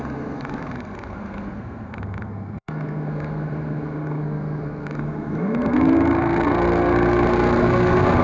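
Bass boat's outboard motor running steadily, then throttling up about five and a half seconds in, its pitch rising and leveling off louder as the boat picks up speed. The sound drops out for an instant about two and a half seconds in.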